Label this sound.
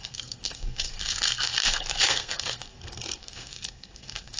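card pack wrapper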